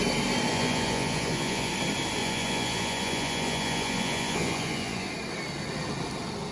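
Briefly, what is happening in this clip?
Ninja countertop blender running, blending a smoothie.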